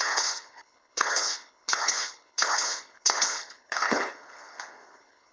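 Pneumatic brad nailer firing brad nails into a small plywood frame, about seven shots, each a sharp snap followed by a short hiss of exhaust air. They come roughly one every 0.7 s, with a longer pause before the last shot near the end.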